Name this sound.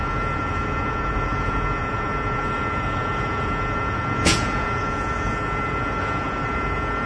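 ink dispenser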